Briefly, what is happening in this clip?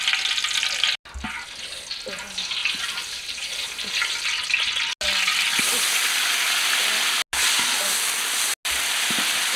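Chopped herbs and stalks sizzling in a large metal wok over a wood fire, stirred with a metal spatula that scrapes and clicks against the pan.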